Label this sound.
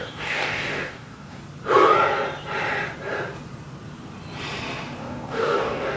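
breathing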